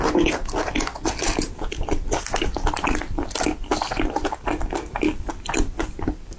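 Close-miked chewing and mouth sounds of a person eating a soft dessert cake, with many small wet clicks and smacks. Paper cake liners rustle as the next cake is lifted from its box.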